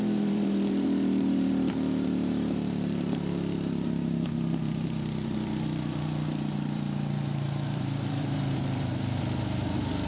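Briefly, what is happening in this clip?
Drag motorcycle engine running hard on a chassis dyno with its rear slick spinning on the roller.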